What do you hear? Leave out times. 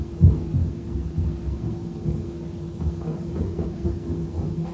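Muffled low thumps and knocks at irregular intervals.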